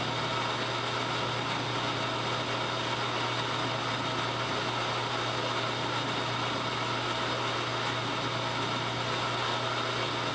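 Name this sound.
metal lathe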